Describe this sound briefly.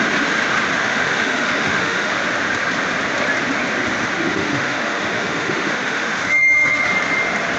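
Wheels of a 5-inch gauge ride-on miniature train rolling and clattering along the track and over points, a steady running noise.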